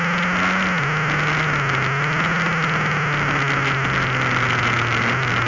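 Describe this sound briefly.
Honda NSR150RR's single-cylinder two-stroke engine running at high revs under heavy wind noise. Its pitch climbs and falls.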